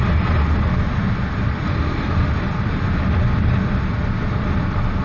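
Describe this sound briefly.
Honda street motorcycle under way at about 50–60 km/h: a steady low engine rumble mixed with wind and road noise on the camera's microphone.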